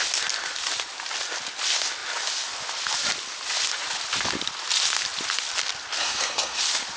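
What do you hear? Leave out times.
Footsteps of a person walking over rough ground: a continuous run of irregular crunches and rustles.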